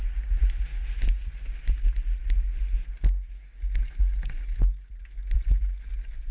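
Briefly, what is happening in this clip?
Wind buffeting a helmet-mounted microphone on a fast mountain bike descent, a heavy low rumble, over the hiss of tyres on a dirt trail and frequent sharp knocks and rattles from the bike over bumps and roots.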